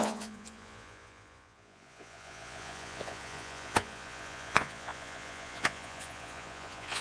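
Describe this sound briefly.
Objects crushed one after another under a car tyre, with a steady engine idle beneath: five bursts of sharp cracking and snapping with short breaks between them.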